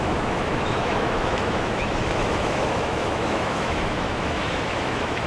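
Steady rushing wash of water from a passing oil/chemical tanker, with a low rumble underneath.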